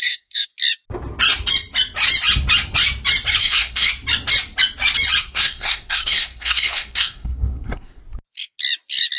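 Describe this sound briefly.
Pet parrots calling: first a long stretch of rapid, high, clicking chatter.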